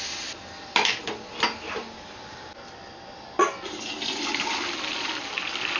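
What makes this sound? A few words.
water tap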